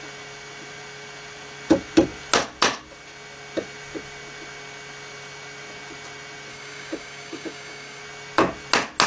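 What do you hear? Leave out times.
Wood chisel being struck to chop out a recess for a screw head in a walnut block.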